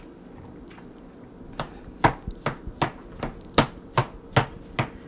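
A spoon chopping boiled cauliflower florets in a bowl of batter: a run of about ten soft, squishy knocks, a little over two a second, starting about one and a half seconds in.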